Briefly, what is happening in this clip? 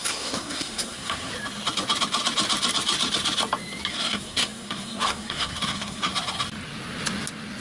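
Hands working at a workbench: paper and masking tape rustling and being pressed down, with small metal parts clinking and a steady low hum underneath.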